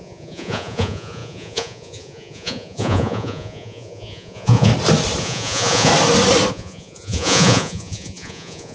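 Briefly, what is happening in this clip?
A round metal baking tray is loaded into an oven: a few small clicks.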